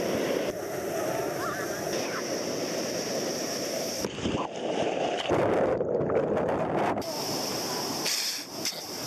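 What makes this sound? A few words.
surf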